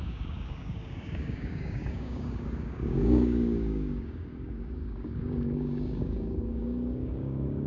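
Honda Civic Type R hatchback driving past close by, loudest about three seconds in. Its engine note then climbs steadily as it accelerates away.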